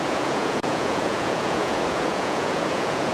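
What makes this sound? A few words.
running water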